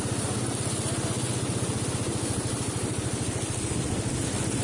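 Small scooter engine running steadily with an even low pulse while the scooter rides through floodwater, over a constant rush of water around the wheels.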